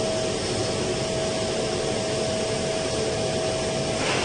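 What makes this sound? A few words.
machinery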